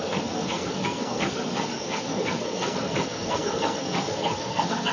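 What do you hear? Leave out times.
Pocket handkerchief tissue production line running: a rapid, even clicking from the folding and cutting mechanism over a steady mechanical whir and hiss.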